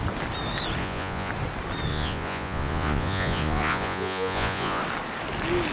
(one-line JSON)
{"title": "Latvia, Ventspils, walking on pier", "date": "2012-08-14 13:25:00", "latitude": "57.40", "longitude": "21.52", "altitude": "1", "timezone": "Europe/Riga"}